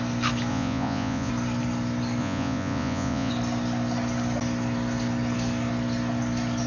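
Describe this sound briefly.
Sauce simmering in a pan: faint, scattered small bubbling ticks over a steady low hum.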